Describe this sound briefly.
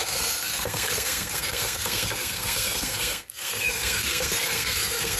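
Hand-cranked metal meat grinder crunching dry golden sticks into fine crumbs: a dense, continuous crackling and grinding with a few short breaks.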